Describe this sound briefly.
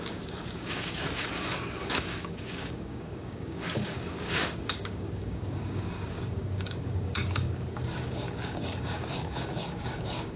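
Steel chisel blade, clamped in a roller honing guide, rubbed back and forth on a wet sharpening stone: faint gritty scraping strokes with a few small clicks, as a secondary micro-bevel is honed onto the edge.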